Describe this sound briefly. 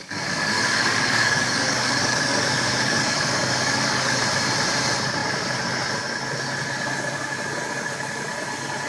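Electric countertop blender motor running steadily as it beats eggs, sugar and vanilla for a sponge-cake batter.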